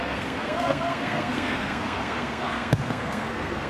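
Footballers calling out to each other, with a single sharp thud of a football being kicked about three seconds in.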